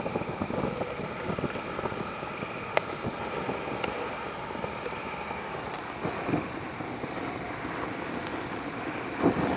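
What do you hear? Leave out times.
Dominator 'Molten Madness' 200-gram fountain firework burning.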